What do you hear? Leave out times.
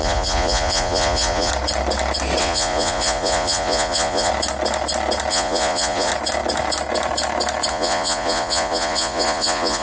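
Hand-built scale-model Corliss engine running slowly, its valve gear and moving parts making a steady, even ticking rhythm.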